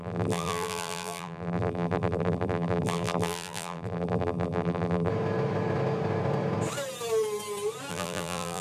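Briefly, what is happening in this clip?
Air-powered right-angle grinder with a 2-inch 36-grit sanding disc grinding down the extra flange on a steel fender patch. It runs in several passes with short breaks.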